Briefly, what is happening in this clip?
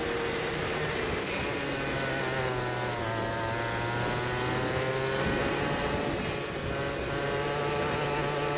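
Kid kart's small two-stroke engine heard onboard at race pace.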